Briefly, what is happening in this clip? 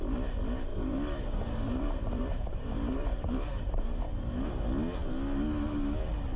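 Dirt bike engine running under way, its pitch rising and falling again and again as the throttle opens and closes and it shifts gears. A constant low rumble of wind on the microphone runs beneath it.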